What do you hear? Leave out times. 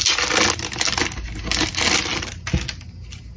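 Cardboard packaging and plastic wrap being handled and opened.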